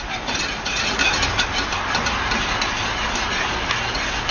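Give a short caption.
Wire whisk stirring a thick, honey-sweetened ham glaze in a small nonstick saucepan, with a steady stream of quick light clicks as the wires hit the pan, over a low steady hum. The glaze is kept moving as it heats toward the boil so it doesn't burn.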